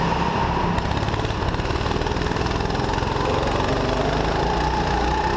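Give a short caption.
Go-kart engine running close to the microphone, its pitch rising and falling smoothly as the throttle opens and closes through the laps.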